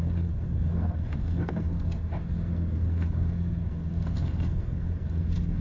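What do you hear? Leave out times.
Yamaha jet ski's engine idling with a steady low hum, with scattered short sharp clicks and taps over it.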